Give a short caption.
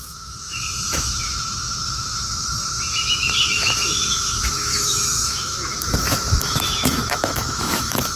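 Steady, even drone of a distant periodical cicada chorus, with a higher insect hiss above it and scattered bird chirps.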